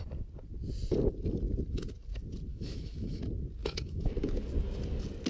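Plastic storage box and bottle being handled: scattered short clicks and scrapes over a steady low rumble.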